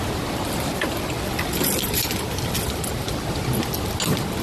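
Steady wind and rain noise of a tropical storm, with a few sharp taps: one about a second in, a pair around two seconds, and a louder one near the end.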